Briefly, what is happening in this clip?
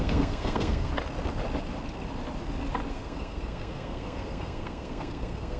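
Mountain bike riding down a rocky trail: a steady rumble of tyres and wind on the microphone, with frequent knocks and rattles as the bike goes over the rocks.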